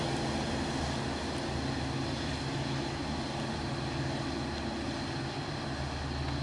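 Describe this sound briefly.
Long Island Rail Road DE30AC diesel-hauled train pulling away: the locomotive's engine runs with a low, steady drone that slowly fades as the train moves off.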